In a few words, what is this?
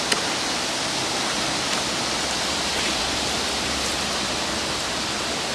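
ambient noise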